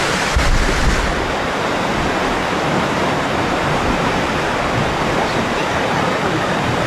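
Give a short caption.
Steady rushing of a muddy river below a rocky bank, with a few brief low thuds from wind buffeting the microphone.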